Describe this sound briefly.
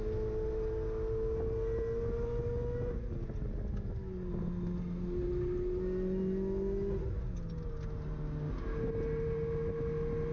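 Lotus Exige S engine under hard driving, heard from inside the cockpit: the pitch climbs steadily as it pulls through the revs.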